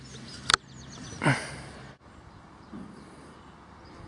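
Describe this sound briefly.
A few sharp cracks and clicks from a Weihrauch HW100 PCP air rifle being fired and handled.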